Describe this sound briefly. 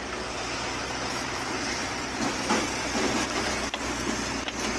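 Traffic heard from inside a truck cab: a steady truck engine and road noise, with other vehicles' horns honking now and then.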